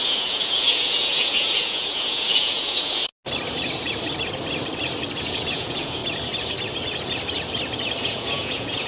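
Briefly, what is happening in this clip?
Dense, steady chattering and squeaking from a straw-coloured fruit bat (Eidolon helvum) roost.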